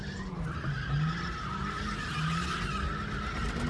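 Tyres of an A31 Nissan Cefiro squealing in a sustained drift from about half a second in, easing near the end, over the engine's note rising and falling with the throttle, heard from inside the cabin.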